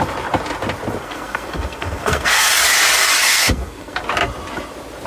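Light handling and rubbing sounds of paper towel working talc around a sunroof seal. About two and a half seconds in comes a loud steady hiss lasting just over a second, then a few faint ticks.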